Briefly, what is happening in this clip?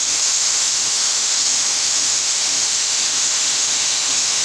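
Chicken pieces sizzling as they fry in hot oil in a karahi while being stirred with a spatula.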